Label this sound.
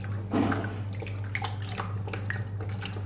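pouring water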